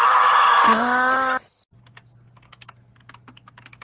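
A loud, wavering scream whose pitch falls, breaks off about a second in, starts again on a steadier pitch and cuts off suddenly before halfway. Then comes faint, irregular computer keyboard typing and clicking over a low electrical hum.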